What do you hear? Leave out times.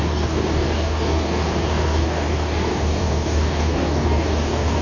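Sawmill band-saw machinery running steadily with a loud, constant low hum, idling without cutting while the log is set on the carriage.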